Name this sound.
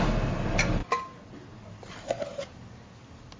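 kitchen utensils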